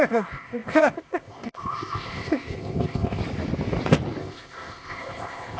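Skyrush roller coaster train rolling along the track back toward the station with a steady rumble, and one sharp clunk about four seconds in.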